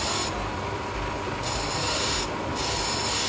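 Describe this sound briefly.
Agate stone pressed by hand against the spinning wheel of an electric gem-grinding machine, a loud rasping grind over the steady hum and whine of the motor.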